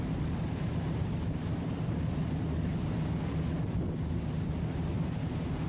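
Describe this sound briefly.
Boat engine running steadily as a low hum, under a continuous hiss of wind on the microphone and rushing water.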